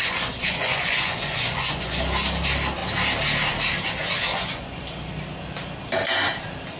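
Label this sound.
spoon stirring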